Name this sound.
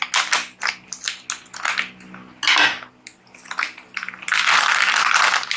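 snack bag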